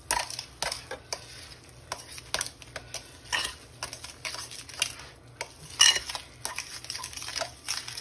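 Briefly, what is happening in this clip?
A metal utensil scraping and clinking against a glass mixing bowl as chunky potato salad is stirred, with irregular clicks and scrapes throughout.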